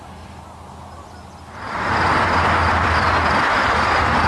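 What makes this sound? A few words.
rushing noise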